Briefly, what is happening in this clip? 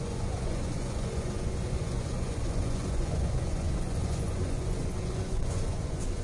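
Inside a Gillig Low Floor CNG transit bus under way.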